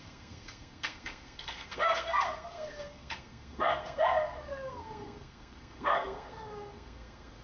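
A dog howling, five short cries that each slide down in pitch: two about two seconds in, two more about four seconds in, and one near six seconds. It is the distress howling of a dog left alone by its owners, which has kept on for hours.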